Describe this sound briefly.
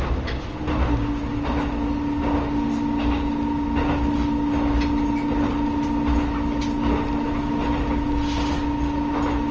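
Diesel railcar under way, heard from the driver's cab.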